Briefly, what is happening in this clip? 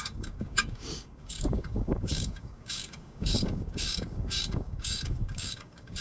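Clamp being tightened around an exhaust tip to hold a turbo whistle in place.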